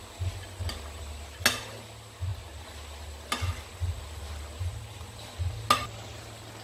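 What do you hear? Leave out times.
Metal spatula scraping and knocking against a wok as chopped frog meat is stir-fried and sizzles.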